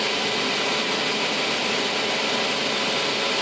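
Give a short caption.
Torwegge 250/100 chain-feed multi-rip saw running with no board in it: saw blades spinning and the feed chain track moving, a steady, unchanging machine noise with faint steady tones.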